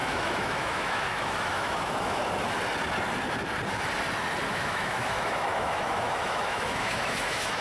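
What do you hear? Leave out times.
A long train passing close by.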